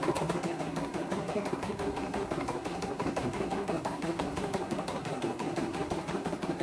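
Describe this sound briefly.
CNY E900 portable embroidery machine stitching a design: a fast, steady needle clatter.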